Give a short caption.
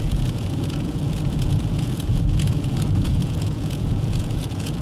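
Dacia Duster 1.3 TCe 4x4 driving on the road: steady tyre and wind noise with gusty low rumbles that swell and fade, plus scattered light ticks.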